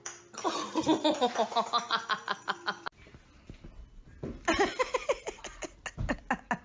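A baby giggling and laughing in two bouts of quick, repeated bursts, the first about half a second in and the second about four and a half seconds in.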